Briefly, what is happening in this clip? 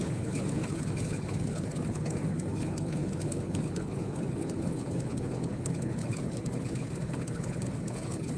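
Steady road and engine rumble heard from inside a moving vehicle's cabin.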